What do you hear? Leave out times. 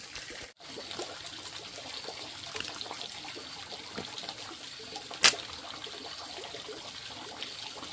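Water trickling and pouring steadily, with a few sharp clicks or knocks.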